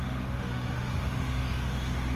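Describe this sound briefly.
Yanmar B2-5 mini excavator's 1.1 L three-cylinder diesel running steadily under hydraulic work.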